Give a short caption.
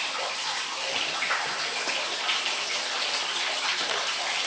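Steady rush of running water, an even hiss that does not change.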